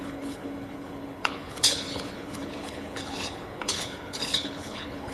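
Kitchen knife chopping carrots on a wooden cutting board: irregular knocks mixed with metallic clinks of utensils and pots, over a steady low hum.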